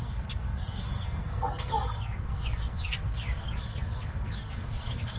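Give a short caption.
Outdoor ambience: birds chirping over and over in quick falling notes above a low steady rumble.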